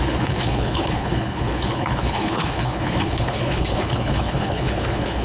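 Light rustling and small taps of a paper planner being handled and its pages turned, with one sharper click about two seconds in, over a steady low hum.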